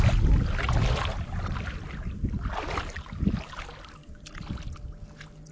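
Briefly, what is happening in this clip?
Shallow water splashing and sloshing around a person's legs as he wades, with wind rumbling on the microphone.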